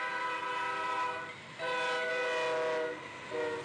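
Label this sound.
freight train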